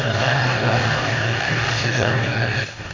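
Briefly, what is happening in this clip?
Cordless electric screwdriver whirring in two runs.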